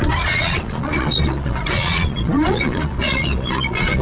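Pedal boat's pedal crank and paddle-wheel mechanism squeaking and creaking in a steady repeating rhythm as it is pedalled, over a low rumble.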